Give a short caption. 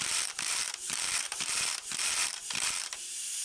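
Pneumatic impact wrench hammering in short bursts on the nut of a ball-joint press, pulling a stuck ball joint out of an ATV's front knuckle.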